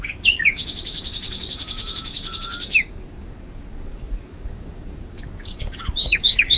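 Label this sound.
songbird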